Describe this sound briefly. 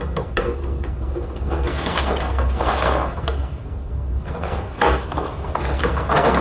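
Stiff rawhide lacing on the back of a frame drum being picked loose with an awl and pulled through: irregular clicks and rubbing sounds, over a steady low hum.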